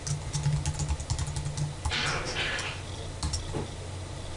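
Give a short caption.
Computer keyboard being typed on.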